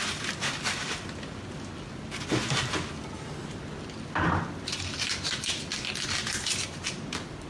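Clear plastic bag crinkling as it is handled, with one sharp knock about halfway through, followed by a run of quick crinkles and clicks.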